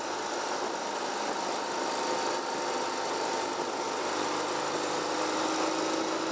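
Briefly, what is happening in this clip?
Car driving along, heard from inside the cabin: steady road and tyre noise with the engine's hum, its pitch drifting slowly up and down as the speed changes.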